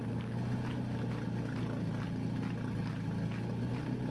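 Portable fire-fighting pump's engine running steadily at a constant speed, a low even hum with a dense rattling clatter over it.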